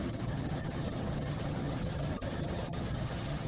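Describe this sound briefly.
Military helicopter on a ship's flight deck running with its rotor turning.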